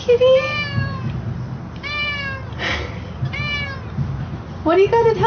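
Domestic cat meowing repeatedly: a string of high, arching meows, then a louder, lower, wavering run of calls about four and a half seconds in.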